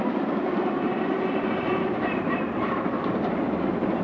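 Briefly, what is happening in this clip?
Steam locomotive working a passenger train along the line, a steady rush of exhaust and rail noise.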